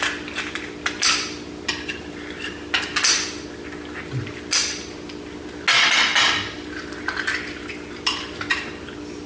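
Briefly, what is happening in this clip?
Irregular clinks and clatters of spoons and forks on plates and bowls while steamed lobster is eaten and its shell picked apart.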